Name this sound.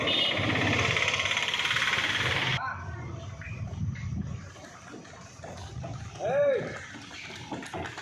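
bell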